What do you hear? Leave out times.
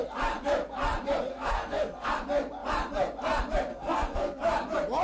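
A man's voice in loud, rapid fervent prayer.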